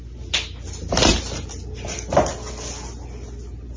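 Three short knocks, the loudest about a second in, over a faint steady low hum.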